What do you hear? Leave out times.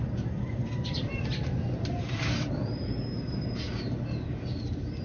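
Wire being wrapped around thin bonsai branches by hand, with a few short rustles, over a steady low hum. Small birds chirp several times in the background.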